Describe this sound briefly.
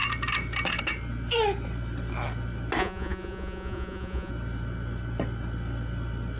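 Ceramic dishes and small sauce bowls being set down and moved on a table: scattered clinks and knocks.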